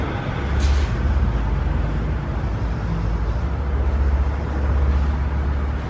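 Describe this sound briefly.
Low steady rumble of background noise.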